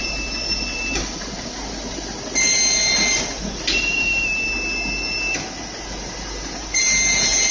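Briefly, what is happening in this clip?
JBT50-4D four-clamp perfect glue binding machine running, with steady mechanical running noise.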